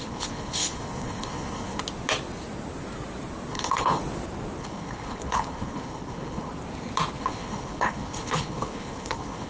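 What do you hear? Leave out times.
A spoon clinking and scraping against a glass bowl as thick cheese filling is scooped out and dropped onto batter in foil pans: scattered sharp clicks.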